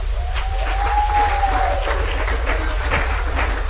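A few scattered hand claps from an audience in a hall, irregular and sparse, over a steady low hum.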